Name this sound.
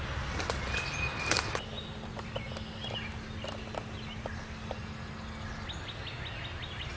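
turkey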